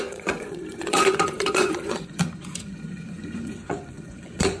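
Aluminium pressure cooker lid being fitted and closed: a series of sharp metal clanks and clicks, about eight in all, loudest about a second and a half and one and a half seconds in.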